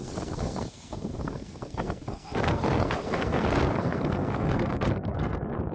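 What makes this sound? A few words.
wind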